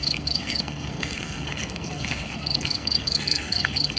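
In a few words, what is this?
animal call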